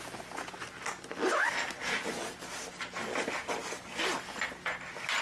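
Fabric carrying case being handled and zipped closed: cloth rubbing with several short zipper pulls and a couple of light knocks.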